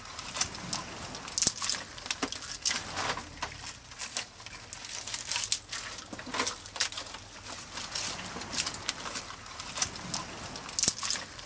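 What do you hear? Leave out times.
Mussel shells clicking and knocking irregularly as they are handled and packed into a mesh mussel sock, with a knife scraping on the wooden board.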